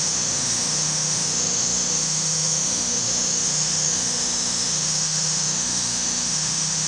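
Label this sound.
bandsaw mill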